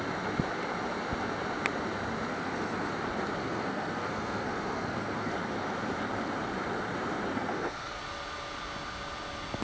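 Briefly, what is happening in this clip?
Waterfall in a gorge rushing close by, a loud even roar.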